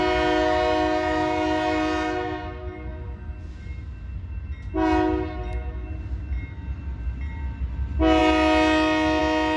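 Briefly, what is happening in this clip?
Freight locomotive air horn sounding a series of blasts, four long and one short, over the steady low rumble of the train's diesel engine.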